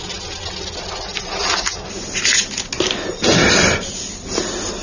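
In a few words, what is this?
sandpaper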